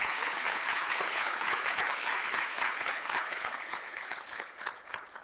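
An audience applauding: many hands clapping together, starting all at once and dying away near the end.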